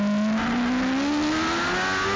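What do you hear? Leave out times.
BMW M1000RR superbike's inline-four engine at racing speed, heard from an onboard camera.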